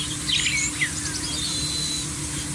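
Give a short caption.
Wild birds chirping, with many short, sharp calls overlapping throughout over a steady hiss.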